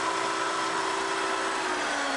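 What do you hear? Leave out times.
Lathe and tool post grinder running together, the small grinding stone spinning inside the jaws of a three-jaw scroll chuck to true them, with a steady mechanical hum and several steady high tones. The machinist thinks the sound may mean the stone was taking a light cut, though it shows no colour.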